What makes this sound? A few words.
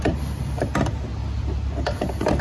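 wrench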